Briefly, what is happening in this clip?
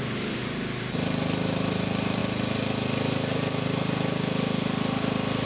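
Riding lawn mower engine running.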